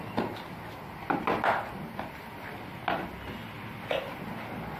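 A cardboard toy box knocked and tapped against a wooden table as it is handled and its top flap worked open: several sharp knocks, three in quick succession about one and a half seconds in.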